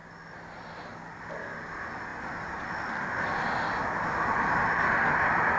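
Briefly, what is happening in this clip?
A vehicle passing by.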